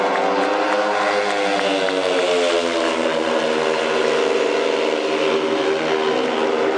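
Four speedway motorcycles, 500cc single-cylinder methanol engines, racing flat out around the track, their engine pitch falling and rising as the riders go through the bends.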